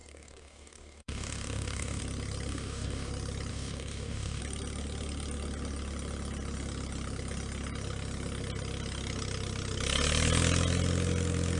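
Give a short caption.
International Harvester TD-6 crawler tractor's four-cylinder diesel engine running close by while it tows a tire drag through snow.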